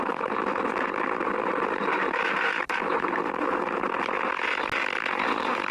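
Steady rushing and rattling noise from a bicycle-mounted action camera riding down a paved street, with a brief dropout about two and a half seconds in where the clips are cut.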